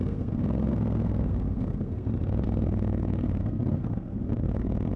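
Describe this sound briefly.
Triumph Scrambler 1200 XC's parallel-twin engine heard from the rider's seat on the move.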